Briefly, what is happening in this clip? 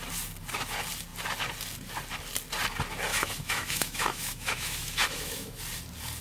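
Kitchen scrub sponges (foam blocks with a scouring pad on one side) being squeezed and bent by hand close to the microphone: a dense run of small crackles and rustles that swell with each squeeze.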